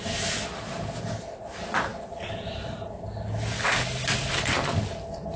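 Intermittent rustling and scraping of paper being handled and smoothed down on a floor, with one sharp click about one and a half seconds in.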